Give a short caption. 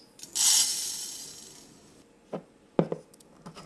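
Short clicks and taps of glass spice jars, metal screw lids and a pot handled on a wooden table.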